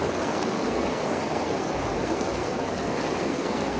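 Steady rushing of a river's flowing water, with a few faint clicks.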